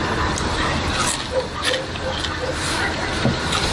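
Indistinct voices over a steady background rumble like traffic, with a few brief clicks.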